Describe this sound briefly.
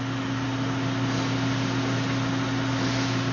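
Metal clanks and clinks from saw-arbor parts being handled and fitted by hand.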